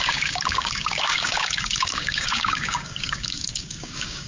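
Water trickling and dripping with small, irregular splashes as pieces of parboiled pork head meat are rinsed by hand. It thins out over the last second or two.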